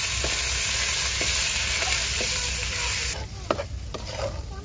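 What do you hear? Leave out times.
Ground tomato, chilli, ginger and garlic paste sizzling loudly in hot oil.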